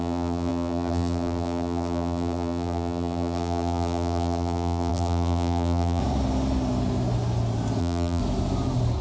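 Fire truck engine and road noise heard from inside the cab while driving, a steady low drone.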